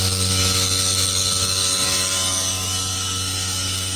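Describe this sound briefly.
Small electric motor running steadily on the UPS battery, a buzzing whine with a bright hiss on top.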